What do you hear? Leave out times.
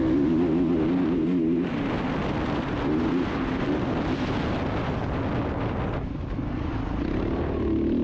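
Off-road racing motorcycle's engine heard from the rider's helmet camera, its pitch rising and falling over and over as the rider opens and closes the throttle and shifts along the dirt course.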